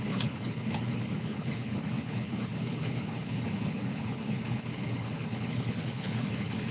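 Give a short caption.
Steady low hum of a car idling, heard from inside the cabin.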